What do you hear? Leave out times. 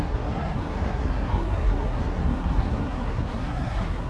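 Street ambience of city traffic: cars passing over a steady low rumble.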